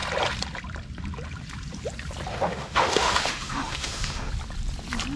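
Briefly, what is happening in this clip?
Shallow water splashing and sloshing in irregular bursts.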